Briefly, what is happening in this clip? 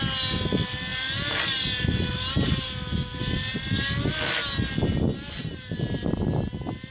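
Nitro-engined TSA Infusion 600N RC helicopter in flight: its engine and rotor hum rise and fall in pitch again and again as it manoeuvres.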